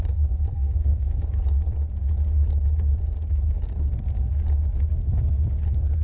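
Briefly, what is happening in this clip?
Steady low rumble of an e-bike rolling along a gravel track: tyre vibration and wind buffeting picked up by the bike-mounted camera's microphone.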